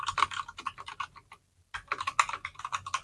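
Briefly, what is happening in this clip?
Typing on a Wombat Ginkgo Pro mechanical keyboard with brown switches.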